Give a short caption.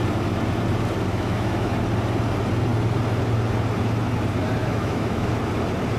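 A 6.6-litre Duramax turbo-diesel V8 idling steadily.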